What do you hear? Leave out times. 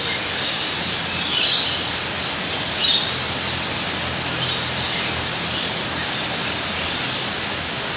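Forest ambience under a steady hiss, with wild birds calling.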